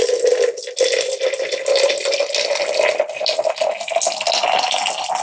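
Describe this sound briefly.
Water poured in a steady stream into a glass pitcher, the pitch of the pour rising steadily as the pitcher fills.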